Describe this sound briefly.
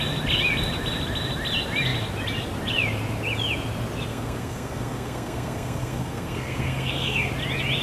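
Songbirds singing.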